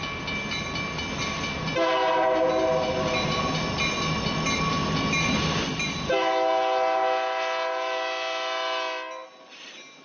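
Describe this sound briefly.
Lead locomotive of a freight train, an EMD SD40-2F, sounding its multi-note air horn in four long blasts, each running straight into the next, with faint rhythmic wheel clicking on the rails before the horn starts.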